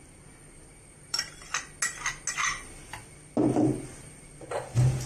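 A quick run of light clicks and taps, a steel spoon and a bowl knocking against a clay pot as curd is tipped in, followed by two duller knocks about a second and a half apart.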